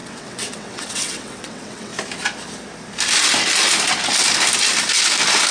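Packaging crinkling and rustling as new sneakers are handled. There are a few faint clicks at first, then a louder stretch of dense crackling from about three seconds in.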